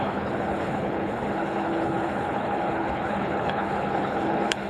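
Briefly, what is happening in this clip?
Jet airliner engines running at low taxi power: a steady, even rumble with several held whining tones on top, unchanging throughout.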